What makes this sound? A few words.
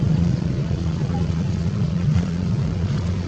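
ambient rumble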